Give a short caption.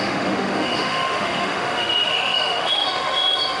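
EMD WDP 4B diesel-electric locomotive's two-stroke engine notching up as it pulls a passenger train away from a halt and approaches.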